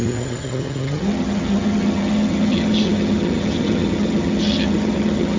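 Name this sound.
car engine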